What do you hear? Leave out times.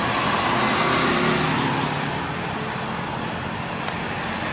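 Jet engines of an Airbus A320-family airliner running as it rolls along the runway.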